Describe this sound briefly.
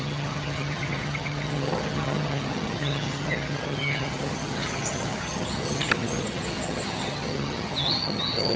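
Outdoor woodland ambience: scattered short bird chirps over a steady hiss.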